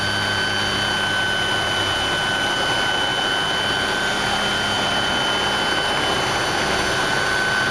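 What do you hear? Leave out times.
Helicopter engine and rotor noise heard from inside the cabin during takeoff: a loud, steady running sound with a constant high whine over it.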